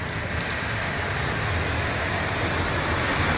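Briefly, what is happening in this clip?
Rain falling steadily.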